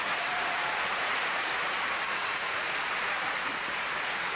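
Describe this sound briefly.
Arena crowd applauding.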